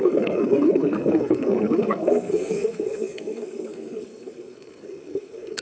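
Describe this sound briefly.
Scuba regulator breathing heard underwater.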